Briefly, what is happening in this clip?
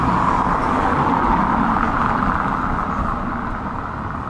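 A car drives past.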